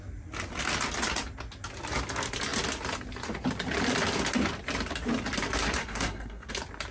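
Irregular clicking and rustling as small parts and plastic packaging are handled on a workbench, in rapid spurts with short pauses between.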